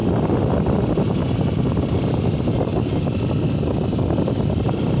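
Steady low rumble of a moving vehicle, with wind noise on the microphone.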